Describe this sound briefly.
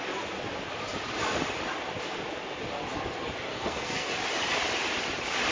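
Steady rushing background noise with no speech and no distinct knocks or clicks, like ventilation or the general din of a large indoor space.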